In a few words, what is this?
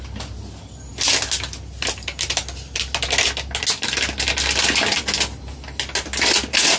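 plastic bag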